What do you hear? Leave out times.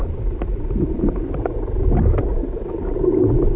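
Muffled underwater water noise picked up by a submerged camera.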